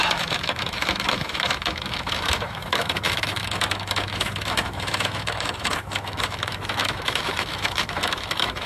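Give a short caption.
Heavy rain hitting a car's roof and windshield, heard from inside the closed car as a dense stream of irregular sharp ticks.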